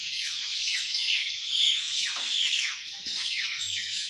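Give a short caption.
Many small birds chirping at once.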